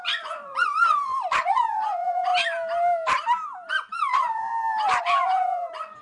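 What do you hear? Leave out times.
Chinese crested and Yorkshire terrier dogs howling together in a loud sing-along, set off by hearing a recording of their own howling.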